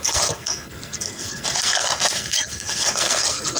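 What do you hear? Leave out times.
Cardboard and plastic packaging rustling and scraping as a corrugated-cardboard-wrapped item is pulled out of a box and unwrapped. It comes in three bursts of rustling with light knocks.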